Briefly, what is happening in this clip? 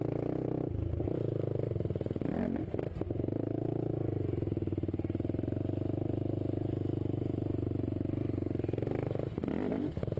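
Quad (ATV) engine running steadily under way on a dirt track.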